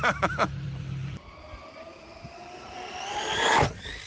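Radio-controlled car's electric motor whining, rising steadily in pitch and getting louder as it accelerates, loudest near the end and then cut off.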